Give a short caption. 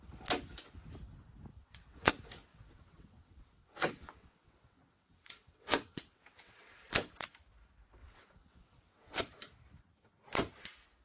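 Hand staple gun firing staples through vapor-barrier membrane into a wooden panel.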